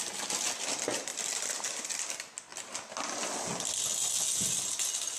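Dry Cheerios poured from the box into a ceramic bowl: a dense pattering rattle of small pieces hitting the bowl, loudest from about four seconds in, after some scattered clicks and rustles as the box is handled.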